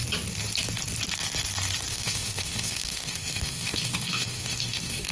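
Curry leaves sizzling in a little hot oil in a kadai as a tempering with mustard seeds and urad dal, a steady hiss dotted with many small crackles and pops.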